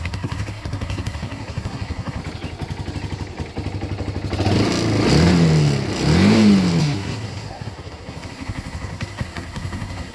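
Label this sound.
ATV engine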